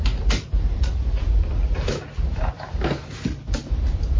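Scattered light clicks, taps and knocks of a black leatherette-covered case being opened and handled on a table, with a small cardboard box taken out of it.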